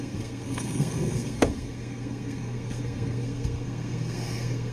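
Steady low mechanical hum of a running room appliance, with some rustling and one sharp click about one and a half seconds in.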